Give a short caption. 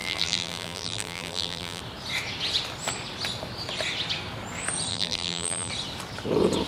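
Small birds chirping over and over, with scattered clicks and crunches from puppies gnawing and tearing at a raw whole chicken on dry leaf litter.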